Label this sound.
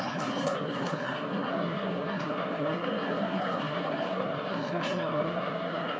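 background noise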